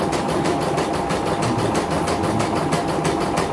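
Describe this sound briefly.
CNY portable computerized embroidery machine stitching out a design, the needle going up and down at a fast, even rate with a steady hum. It is on a test run after servicing and keeps stitching without stopping, which the repairer reads as running smoothly with no thread breaks and the sensor working.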